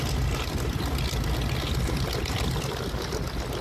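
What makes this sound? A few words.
aircraft engine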